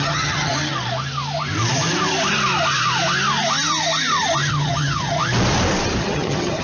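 Police car siren in a fast yelp, rising and falling about two or three times a second, over a car engine's steady drone. The yelp stops about five seconds in, and a slower siren wail starts near the end.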